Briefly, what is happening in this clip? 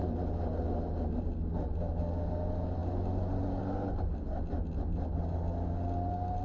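Volvo 940 rally car's engine running hard at speed, heard from inside the stripped, caged cabin. Its pitch climbs as it accelerates, with brief dips between pulls.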